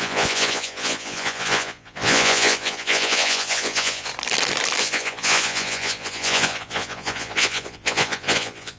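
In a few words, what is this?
chip bag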